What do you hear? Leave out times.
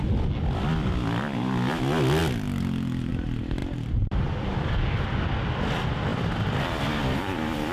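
Sidecarcross outfits racing, several engines running hard at once, their pitch rising and falling as the throttles open and close and the gears change.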